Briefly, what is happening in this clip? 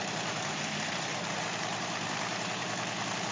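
Supercharged V8 drag-racing engine with a belt-driven Roots-type blower, idling loudly and steadily.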